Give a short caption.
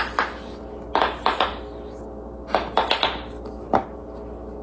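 Bubbles of a giant silicone dinosaur pop-it fidget toy being pushed through by fingers: a string of sharp pops, irregular.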